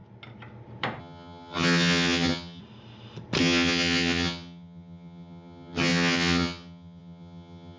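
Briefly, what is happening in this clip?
Impact wrench hammering at a seized, rusted control-arm nut in repeated bursts: a few clanks.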